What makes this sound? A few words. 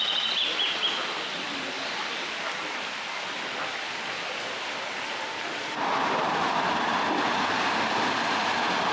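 outdoor ambience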